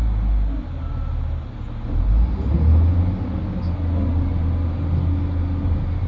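Large excavator's diesel engine running, low-pitched and steady, swelling louder for a moment about one and a half to two and a half seconds in as it works under load.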